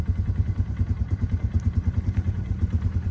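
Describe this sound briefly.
Polaris 500 4x4 ATV engine idling close by, a steady low note with an even rapid pulse.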